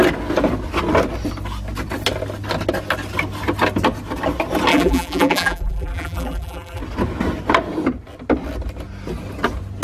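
Plastic dash pad of a 1989–95 Toyota being pulled and wiggled out of the dashboard frame: irregular scraping, rubbing and creaking of plastic with scattered clicks and knocks, the sharpest knock about seven and a half seconds in.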